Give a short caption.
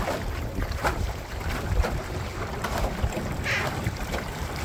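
Wind buffeting the microphone in a steady low rumble, with small choppy waves lapping and slapping against a small rowboat's hull in scattered short splashes.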